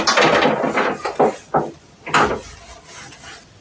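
Short scraping, rubbing and knocking sounds of a TV cabinet being cleaned by hand, in about four bursts: a longer rub in the first second, a sharp knock about one and a half seconds in, and two shorter scrapes after it.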